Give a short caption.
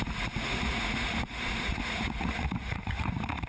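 Racing motorcycle at speed heard from the rider's helmet camera: engine running under heavy wind rush on the microphone.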